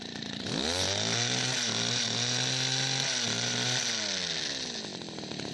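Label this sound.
hedge cutter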